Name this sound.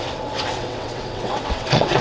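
plastic tub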